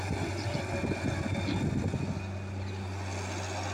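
Fiat-Hitachi wheeled excavator working, its diesel engine running steadily while a bucketload of sand is dumped into a truck: a sharp knock at the start and rough irregular thuds and rattling for the first two seconds or so, then only the steady engine.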